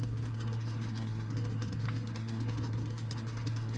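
Nissan GT-R R35's twin-turbo V6 running at a steady cruise: a constant, even-pitched drone mixed with tyre and road noise, picked up close to the front wheel.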